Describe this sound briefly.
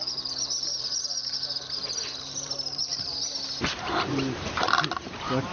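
Outdoor wildlife ambience: a dense, high-pitched chorus of chirping insects and birds over a steady low hum.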